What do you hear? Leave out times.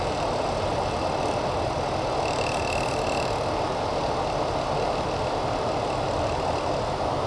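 A shop dust collector running steadily, with a wood lathe spinning and a carbide turning tool cutting into a resin-cast blank.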